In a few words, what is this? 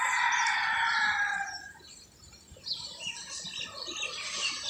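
rooster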